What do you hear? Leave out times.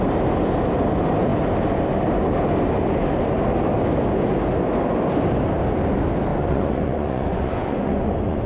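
R188 New York City Subway train running through an underground station, a loud steady noise of wheels on rail and traction motors with some clatter.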